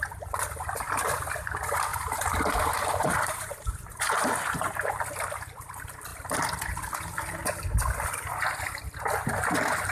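Water splashing and dribbling as netted fish thrash in a seine net drawn tight in shallow pond water and men work the net by hand: a string of short, sharp splashes over a steady wash of water.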